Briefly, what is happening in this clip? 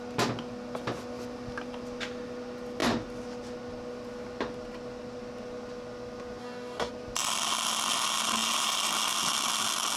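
Wire-feed welder arc crackling and hissing steadily as it welds the differential and axle shaft of a racing-mower transaxle to lock them.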